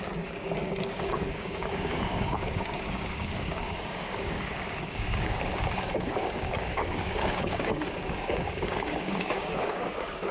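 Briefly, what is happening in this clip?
Mountain bike riding fast down dirt singletrack: the tyres rumble over dirt and rocks, and the bike rattles, with scattered clicks and knocks, under steady wind noise on the microphone.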